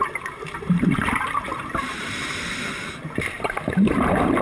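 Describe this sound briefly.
Muffled underwater sound through a GoPro housing: a diver's breathing.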